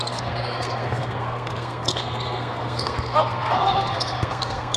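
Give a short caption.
Volleyball game ambience: several people talking at once, with short high squeaks of sneakers on the court and scattered knocks of balls, over a steady low hum.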